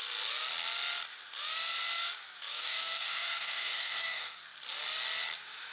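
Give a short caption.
Corded impact drill (NRT Pro 500HD) boring into a concrete pillar with its stock masonry bit. It runs in several long bursts with brief let-offs between them, and the motor holds a steady whine under load.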